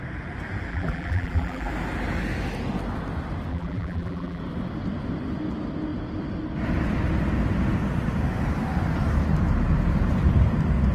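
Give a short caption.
Low-floor trams running on street track, mixed with passing car traffic.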